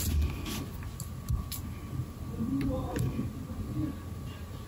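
A handful of faint computer-mouse clicks over quiet room tone, as an image-editing brush paints out a letter.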